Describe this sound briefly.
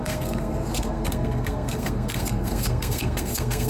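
A deck of tarot cards being shuffled by hand.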